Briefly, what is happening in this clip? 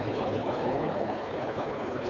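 Speech: a man talking over the steady chatter of a crowd in a large exhibition hall.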